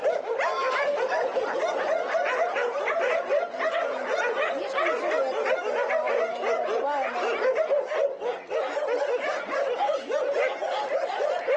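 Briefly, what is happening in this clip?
Many shelter dogs barking at once in their kennels, a continuous chorus of overlapping barks without a break.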